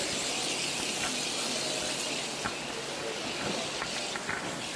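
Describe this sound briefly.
Steady rushing hiss of water at a bird-washing tub where an oiled brown pelican is being cleaned.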